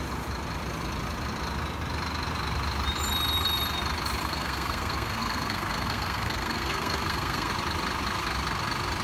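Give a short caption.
City bus engines running and moving past in a steady low drone.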